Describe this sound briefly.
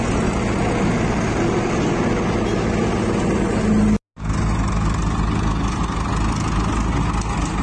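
Diesel farm tractor engines running steadily at close range.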